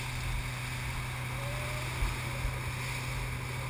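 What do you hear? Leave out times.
Fast rescue boat's engine running steadily at speed.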